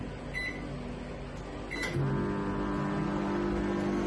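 Microwave oven keypad beeping twice, then the oven starting up about two seconds in and running with a steady hum as it heats milk.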